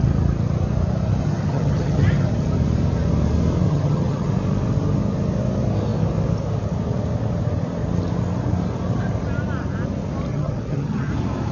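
Steady low outdoor rumble with indistinct voices, broken by a few short high chirps.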